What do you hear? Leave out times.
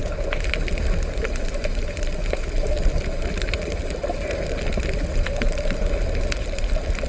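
Muffled rush of seawater heard underwater, steady.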